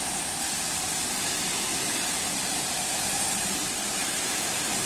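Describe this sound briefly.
SX-12 spinning tile-cleaning tool running at 400 PSI, its water jets spraying under the shroud while vacuum suction pulls the dirty water back up the hose: a steady, loud rushing hiss.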